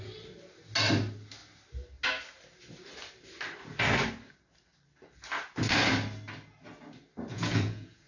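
Metal oven racks and trays being pulled out and handled at an oven, a series of sharp clanks and knocks a second or two apart, the loudest about two thirds of the way through.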